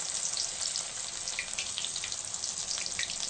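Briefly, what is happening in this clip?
Batter-coated green chillies deep-frying in hot oil.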